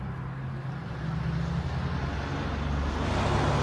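Low engine hum of a motor vehicle, growing gradually louder.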